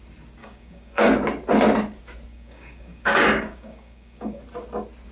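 Hard plastic parts of a Roomba S9 self-emptying base knocking together as a molded plastic piece is fitted onto the base's housing by hand: three louder knocks, then a few light clicks near the end.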